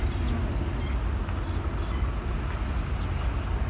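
Birds calling with scattered short chirps over a steady low rumble.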